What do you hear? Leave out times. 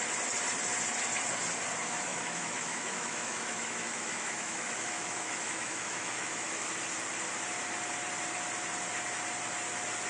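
Roller-bed sludge dewatering machine running steadily: a constant motor hum with a couple of steady whining tones over an even hiss.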